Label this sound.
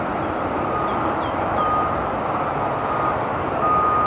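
reversing alarm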